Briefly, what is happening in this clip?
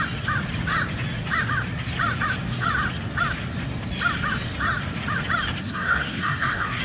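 A large flock of blackbirds calling together: a dense, unbroken chatter of many short overlapping calls.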